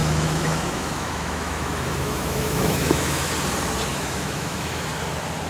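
Road traffic noise, with a vehicle engine hum that fades away about half a second in and a couple of small knocks.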